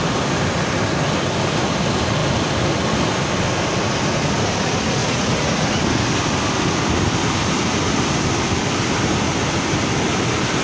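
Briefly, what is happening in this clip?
River in spate: muddy floodwater rushing and churning over standing waves in a steady, unbroken noise.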